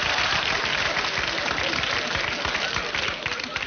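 Studio audience applauding and laughing after a joke, easing off slightly near the end.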